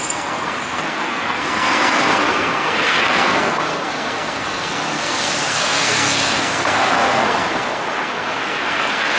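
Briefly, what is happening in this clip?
Heavy concrete mixer truck pulling out and moving slowly. Its engine and road noise swell and fade several times as it manoeuvres.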